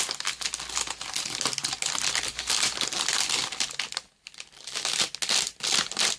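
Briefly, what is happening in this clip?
Clear plastic packaging bag crinkling and rustling as hands handle a ring binder inside it and work it out of the wrapping. It comes in irregular bursts with several short pauses.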